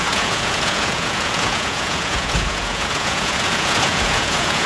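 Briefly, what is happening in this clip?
Steady heavy rain falling on a sheet-metal roof.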